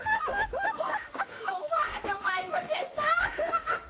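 Several people laughing heartily together, mixed with snatches of laughing talk.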